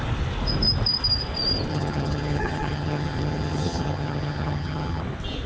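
Wind rushing over the camera microphone on a moving road bike, mixed with the steady noise of road traffic. About half a second in, a brief thin high tone sounds for about a second.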